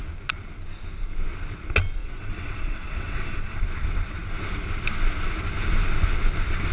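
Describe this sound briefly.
Wind buffeting a helmet-mounted camera during a fast mountain-bike descent, with the rumble and rattle of the bike's tyres on dry dirt and gravel. A few sharp knocks from the bike over bumps.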